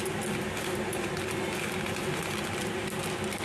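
Onions and capsicum sizzling in hot oil in a pressure cooker pan, with many fine crackles over a steady low hum.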